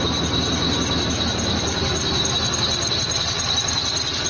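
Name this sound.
truck engine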